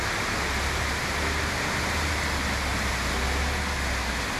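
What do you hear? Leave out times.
Steady rush of river water pouring over a low stone weir, with a low rumble underneath.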